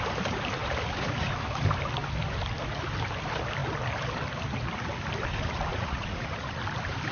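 Water rushing along the hull of a small sailboat under way, with wind buffeting the camera microphone as a steady low rumble. One brief louder thump about one and a half seconds in.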